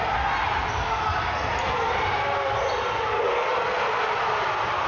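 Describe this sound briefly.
Basketball being dribbled on a gym's hardwood floor, with repeated bounces over a steady din of crowd voices echoing in a large hall.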